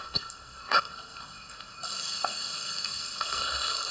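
Two sharp knife chops through paneer onto a wooden cutting board, the loudest sounds, then from about two seconds in a steady sizzle of chopped onion frying in oil in a pot, stirred with a wooden spatula.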